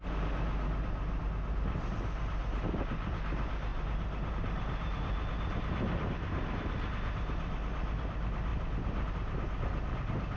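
A truck on the move: steady engine and road rumble with no letup, heaviest in the low end.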